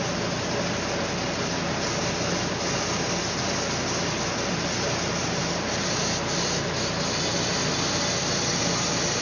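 Steady hum and hiss of room background noise, with faint rustles of diapers and ribbon being handled a couple of times.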